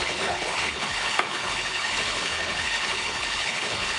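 Handheld electric mixer running steadily, its beaters whisking butter, sugar and egg into a creamed mixture in a bowl. One sharp tap sounds about one and a half seconds in.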